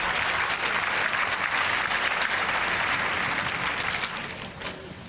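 Tennis crowd applauding at the end of a point, clapping that dies down near the end.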